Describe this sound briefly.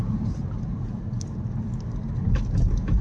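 Car engine and tyre noise heard from inside the cabin.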